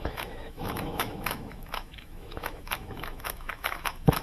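GAN smart cube, a plastic 3x3 speedcube, turned quickly in the hands: quick, irregular clicks and clacks of its layers turning, with one sharper click near the end. The turns are the pairing of corner and edge pieces in the first-two-layers stage of a solve.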